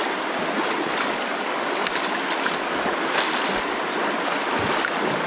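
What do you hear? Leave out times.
The Virgin River's water rushing steadily over rocks through the canyon, with a few short splashes on top.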